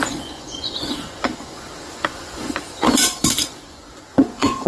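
Sharp metal clinks and knocks of an adjustable spanner on the crankshaft pulley nut of an Enfield twin diesel engine, the spanner working a nut that will not fully tighten. A pair of loud clanks comes about three seconds in and a quick run of clinks, one briefly ringing, a second later.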